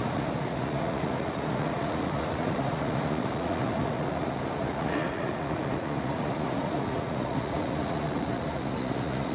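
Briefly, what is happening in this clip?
Streetcar (Inekon Trio) running along its track, heard from inside the car.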